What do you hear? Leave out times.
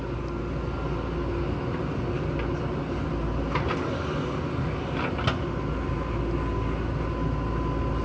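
JCB 3DX backhoe loader's diesel engine running steadily under load as the backhoe arm digs and dumps soil. Scattered clanks and knocks from the bucket and arm run over the engine.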